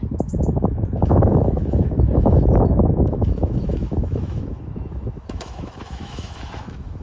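Wind buffeting the recording phone's microphone outdoors: an irregular, gusty rumble with many small knocks, easing off about four and a half seconds in.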